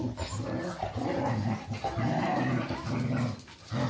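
Dogs growling as they scuffle in a rough play fight: a run of low growls in short spells with brief breaks between them.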